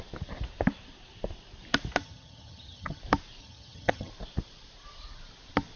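Irregular sharp clicks and taps, two or three a second, over a faint low background rumble.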